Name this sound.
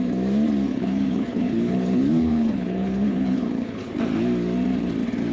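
dirt bike engine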